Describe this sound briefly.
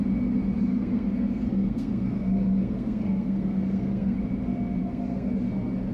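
Jet airliner engines running steadily on the ground: a continuous low rumble with a steady high whine above it.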